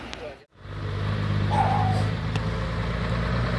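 After a brief drop-out about half a second in, a fire engine's diesel engine runs with a steady low hum as the truck approaches.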